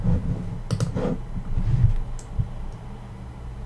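A few keystrokes on a computer keyboard, clicking at irregular intervals over a low steady room hum.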